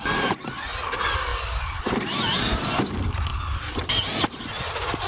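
R/C monster truck's motor and gears whining up and down with the throttle as it drives over dirt, with a low rumble underneath and a few sharp knocks.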